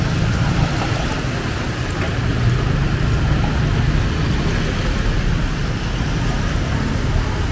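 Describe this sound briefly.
Street traffic.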